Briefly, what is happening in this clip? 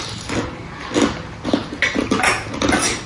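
Close-miked eating sounds: irregular chewing, slurping and short clicks of utensils on dishes, about a dozen separate sounds.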